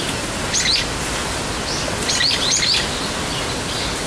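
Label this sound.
bird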